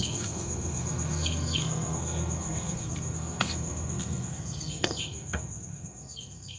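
A cricket trilling steadily in a high pitch, with a bird calling in repeated pairs of short falling chirps. Two light knocks come about halfway through, and everything fades out near the end.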